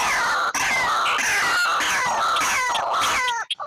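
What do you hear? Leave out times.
Calls of white-breasted waterhens and slaty-breasted rails mixed together, loud and continuous: a rapid series of harsh repeated notes, each dropping in pitch.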